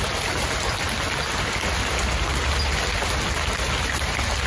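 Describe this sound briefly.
Steady heavy rainfall: a dense, even hiss with scattered individual drops ticking through it and a low rumble underneath.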